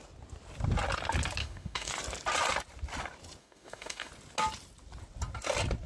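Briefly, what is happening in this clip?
Long-handled shovel digging into a stony, gravelly earth bank.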